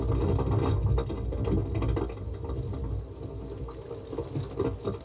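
Low mechanical rumble with irregular knocks and clicks over it, which the uploader takes for a compressor running underground to pump out water.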